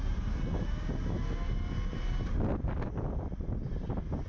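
Takeuchi TB175W wheeled excavator's diesel engine running steadily, with a faint high whine over the low rumble.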